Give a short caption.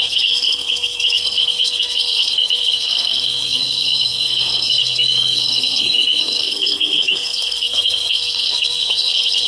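Night chorus of insects and frogs at a waterhole: a dense, continuous high trilling.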